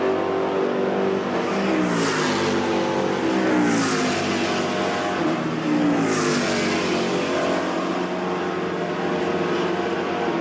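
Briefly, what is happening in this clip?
Grand-Am sports race cars passing one after another on a wet circuit at the restart. Each car's engine note falls in pitch as it goes by, about ten passes in all.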